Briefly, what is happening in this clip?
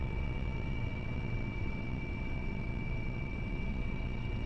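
Helicopter in flight heard from inside the cabin.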